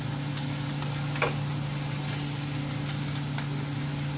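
A steady low hum with a few sparse, light clicks and taps of kitchen utensils, the sharpest about one and a half seconds in.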